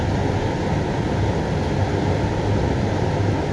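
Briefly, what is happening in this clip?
Heavy thunderstorm rain pouring down in a steady, even rush of water, with no thunderclap.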